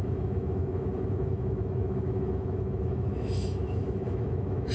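Road and engine rumble inside a moving car's cabin: a steady, heavy low rumble with a constant hum.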